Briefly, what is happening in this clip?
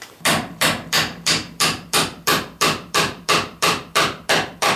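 Hammer driving a copper boat nail through a clinker plank into the wooden transom.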